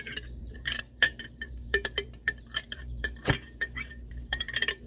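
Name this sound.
glass jar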